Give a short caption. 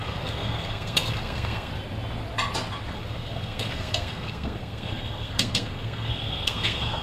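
A metal spatula stirring chunks of bottle gourd and fish curry in an aluminium pot, with irregular clinks and scrapes against the pot's side, over a steady low hum.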